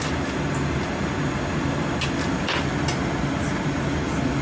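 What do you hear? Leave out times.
Soy sauce, rock sugar and ginger simmering in a wok on an induction hob, over a steady low rumble. A few sharp pops or clicks come through.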